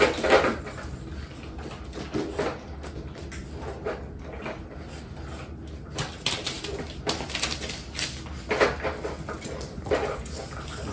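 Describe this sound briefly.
Bullmastiff puppies at play on a hard floor.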